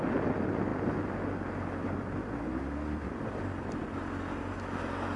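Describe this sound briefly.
Motorcycle engine running while riding, its pitch dipping and rising several times with throttle and gear changes.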